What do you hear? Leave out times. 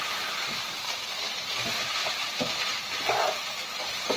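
Rice and beef frying in a pot for pilau, sizzling steadily, while a spoon stirs the mix and knocks and scrapes against the pot now and then.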